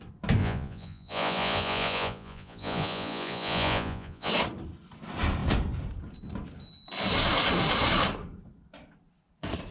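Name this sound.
power screwdriver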